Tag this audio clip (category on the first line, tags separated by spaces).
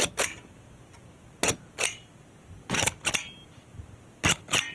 Sound effects > Objects / House appliances
click mechanism press release stamp